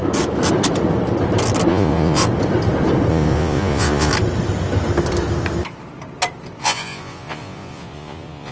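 Light plastic clicks and rattles of zip ties being handled and fastened behind a car's radiator fans, over a steady hum that stops suddenly about five and a half seconds in.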